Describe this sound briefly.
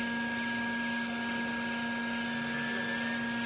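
Hydraulic power unit of a vertical wool baler running: a steady electric-motor and pump hum with a higher whine and a hiss, holding steady throughout.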